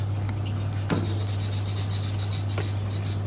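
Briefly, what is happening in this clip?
Mountain bike chain and drivetrain being worked by hand: a few scattered sharp metallic clicks.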